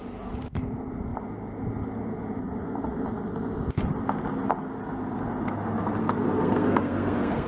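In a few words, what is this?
engine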